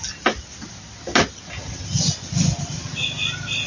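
Eating by hand: a few sharp clicks and smacks, the loudest about one and a half seconds in, as fingers work rice and fried tilapia on a plate, with low mouth noises. A bird chirps briefly near the end.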